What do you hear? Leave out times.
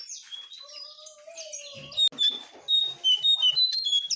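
Jongkangan (cingcoang coklat) songbird singing.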